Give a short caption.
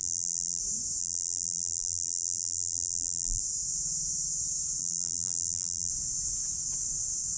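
A steady, high-pitched chorus of insects, one unbroken shrill hiss.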